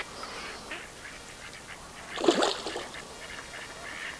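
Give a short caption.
Waterfowl calling on the lake.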